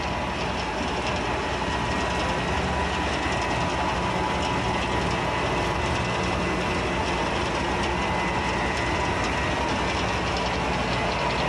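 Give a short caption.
Foley Belsaw circle sawmill running with a steady mechanical clatter.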